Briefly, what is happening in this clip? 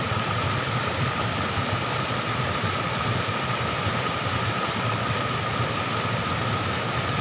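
Small forest waterfall swollen by heavy rain: muddy floodwater pouring over rock ledges and churning into the pool below, a steady rushing of water.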